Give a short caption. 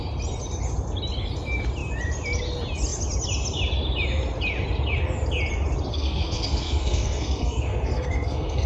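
Dawn chorus: many songbirds singing at once, their phrases overlapping.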